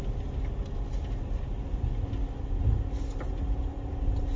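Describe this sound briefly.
A 2010 Land Rover Freelander 2 driving slowly along a rutted dirt lane, heard from inside the cabin: a steady low engine and road rumble with a constant hum, and scattered light knocks as the car goes over the bumps.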